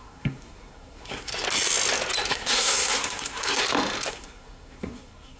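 Rapid clattering and rattling of objects being handled at a wooden desk, lasting about three seconds and ending with a loud knock about four seconds in; single knocks come shortly before and after it.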